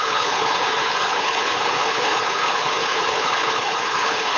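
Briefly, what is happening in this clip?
Propane hand torch flame burning with a steady hiss, heating a small W1 drill-rod steel bolt toward red heat for water-quench hardening.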